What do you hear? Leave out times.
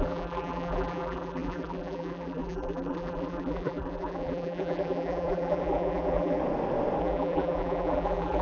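Longboard wheels rolling over asphalt.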